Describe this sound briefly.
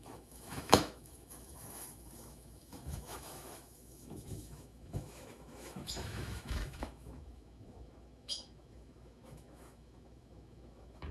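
Scattered light knocks and clatters in a small room.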